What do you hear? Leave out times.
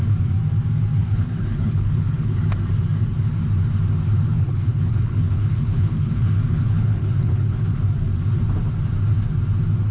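Steady, loud low rumble of airflow rushing around the closed canopy of an LS-4 sailplane in flight, heard from inside the cockpit.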